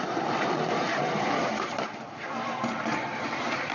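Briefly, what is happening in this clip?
Skateboard wheels rolling over concrete, broken by several sharp clacks of the board striking the ground.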